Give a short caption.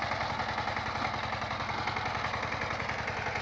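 Single-cylinder diesel engine of a two-wheel walking tractor running steadily under load while it pulls a disc plough through soil, with an even, rapid beat.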